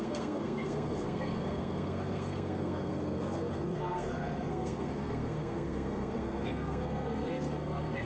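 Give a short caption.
Inside a 2015 Nova Bus LFS city bus pulling away from a stop.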